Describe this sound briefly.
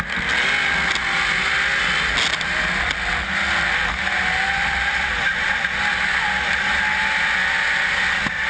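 Turbocharged Nissan RB30 straight-six drag engine launching and pulling through a full quarter-mile pass.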